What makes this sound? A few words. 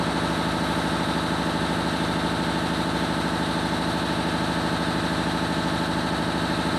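motor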